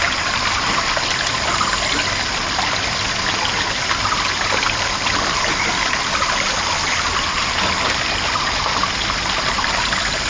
明峰村, Beinan Township - Stream and Frogs
Birdsong, Traffic Sound, Stream, Frogs sound
Zoom H2n MS +XY